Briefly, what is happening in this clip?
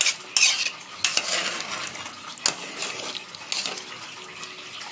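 A spoon stirring rice and lentils in hot water in a saucepan: repeated clicks and scrapes of the spoon against the pot.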